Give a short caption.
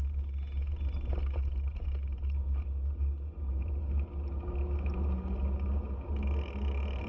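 Vehicle ride picked up by a mounted action camera: heavy, steady wind and road rumble.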